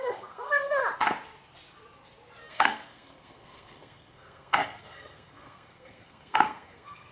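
A cleaver chopping eel on a round wooden chopping board: four sharp single chops, roughly two seconds apart. Two short high-pitched rising-and-falling calls come near the start.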